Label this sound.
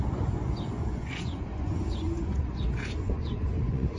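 bus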